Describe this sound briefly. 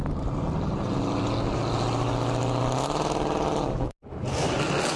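Car engines running on the move: a steady low engine hum that rises a little in pitch.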